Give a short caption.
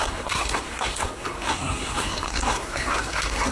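Close-miked chewing and crunching by several people eating leaf wraps of fresh lettuce and perilla leaves with rice and duck bulgogi, with many short, irregular crunches and clicks.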